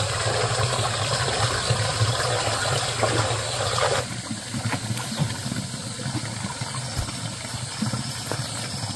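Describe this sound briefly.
Water sloshing around the legs of someone wading in a shallow pond, over a steady high hiss; the sound changes abruptly a few times.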